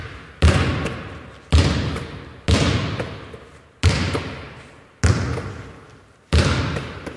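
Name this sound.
impacts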